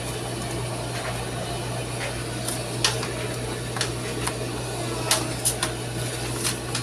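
Paper pages of an owner's manual being handled and turned: short, irregular crinkles and rustles over a steady low hum.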